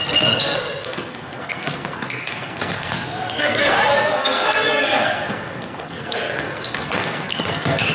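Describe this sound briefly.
Volleyball rally in an echoing gymnasium: sharp smacks of the ball being hit, many short high squeaks of sneakers on the hardwood floor, and players shouting calls.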